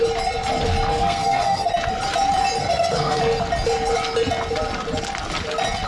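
Flock of sheep and goats on the move, with bells clinking among the animals and a steady ringing tone through it.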